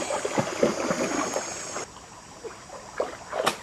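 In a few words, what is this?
water splashing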